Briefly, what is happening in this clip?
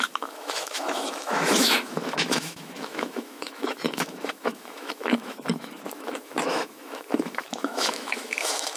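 A person chewing and biting soft glazed doughnut and cream cake: a steady run of small wet mouth clicks and chewing noises.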